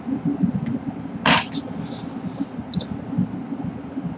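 A single sharp click of a computer keyboard key being pressed, about one and a half seconds in, with a few fainter clicks after it. Faint, evenly repeating high ticks run underneath.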